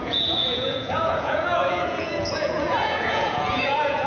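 A volleyball bouncing on the hardwood gym floor, with players' and spectators' voices echoing in the hall. A short, steady high-pitched tone sounds about a third of a second in.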